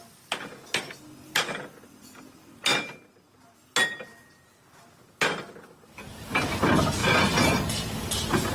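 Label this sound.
sledgehammer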